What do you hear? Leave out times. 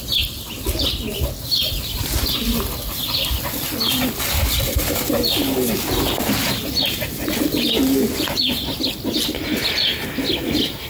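Small birds chirping: many short, high chirps that fall in pitch, repeated throughout.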